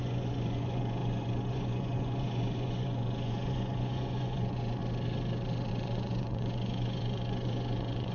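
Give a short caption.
Lapidary end lap sander running steadily with a strong low hum, a dopped gemstone held against its spinning sandpaper disc to sand it.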